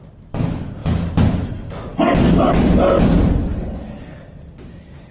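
Boxing gloves hitting a hanging heavy punching bag: a few single punches, then a quick run of punches in the middle that dies away.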